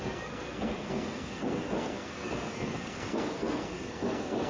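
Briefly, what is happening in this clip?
Meitetsu 3300-series electric commuter train running along the platform, its wheels clattering over the rail joints.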